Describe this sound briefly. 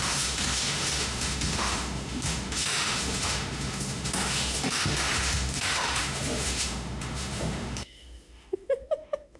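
A pit bull-type dog scrambling and bumping about on a hard floor.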